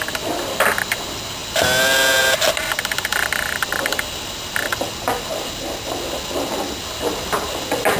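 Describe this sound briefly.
Kittens playing on a tiled floor: scattered light taps and scuffles of paws and a toy ball.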